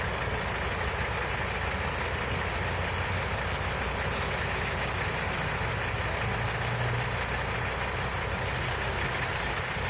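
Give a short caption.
Semi truck's diesel engine idling steadily, with an even background noise.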